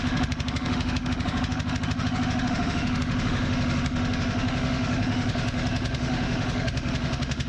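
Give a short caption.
Small single-cylinder diesel engine running steadily at a fixed speed, with a constant pitch.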